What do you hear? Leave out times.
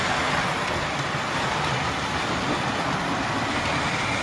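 A 00 gauge model train, a tank locomotive hauling coaches, running along the track with a steady whir and rumble from its electric motor and wheels on the rails.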